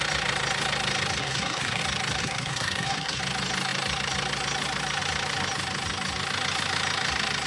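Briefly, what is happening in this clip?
New Holland compact tractor's diesel engine running steadily at low speed while towing a teardrop caravan.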